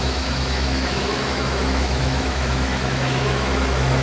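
A steady low hum with an even hiss over it.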